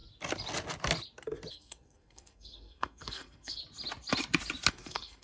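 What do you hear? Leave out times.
Irregular clicks, snaps and rustling of product packaging being handled while sellotape is picked and peeled off to open it.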